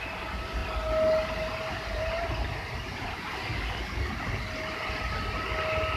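A flood-swollen waterfall pouring down in a heavy, muddy torrent: a continuous deep rush of falling water. A thin steady tone fades in and out over it, about a second in and again near the end.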